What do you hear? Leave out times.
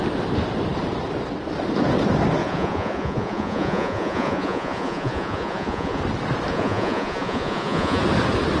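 Small surf breaking and washing over a rocky shoreline.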